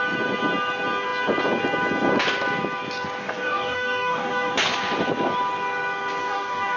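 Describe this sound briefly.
A steady, unchanging alarm-like tone with several pitches sounds throughout, over bursts of noisy crackling from the vehicle fire.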